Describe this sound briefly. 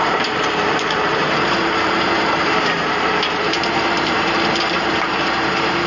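Kubota L3901 compact tractor's three-cylinder diesel running under load while its PTO-driven 6-foot rotary tiller churns rough, cloddy soil, with frequent clicks and knocks from clods and stones hitting the tines.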